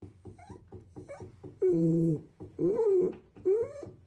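Dachshund vocalizing: a run of short squeaky whines, then three long whining calls, the first held level, the second rising and falling, the third rising.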